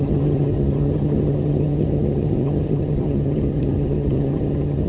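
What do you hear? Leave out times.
Airbus A319 cabin noise in flight: a steady, even rumble of the jet engines and airflow, heaviest in the low range.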